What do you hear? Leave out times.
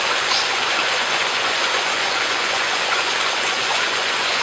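Steady rushing of a shallow rocky forest stream, with a few faint, short, high ticks now and then.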